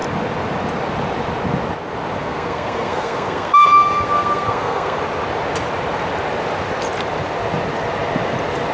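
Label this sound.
locomotive horn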